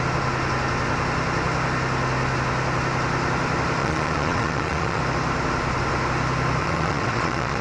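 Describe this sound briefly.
A river boat's engine running steadily under way: a constant low drone with a fine, even pulse.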